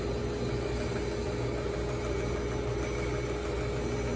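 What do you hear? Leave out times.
Bandsaw running with a steady hum as a small piece of wood is fed through its blade.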